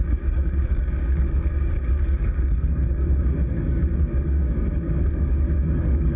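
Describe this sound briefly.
Steady, loud rumble of wind buffeting and road vibration picked up by a GoPro Hero 2 mounted on a road bike's handlebars while riding.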